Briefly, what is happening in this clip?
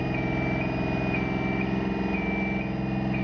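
Upright LX50 4x4 rough-terrain scissor lift, its engine running steadily while the platform lowers.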